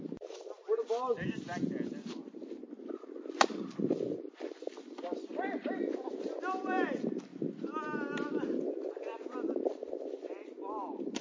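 A single sharp crack of a plastic wiffle ball bat hitting the ball, about three and a half seconds in, with players shouting.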